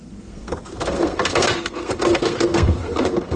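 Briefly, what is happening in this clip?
Kitchen handling sounds: dishes, utensils and cupboard doors clinking and knocking in irregular bursts.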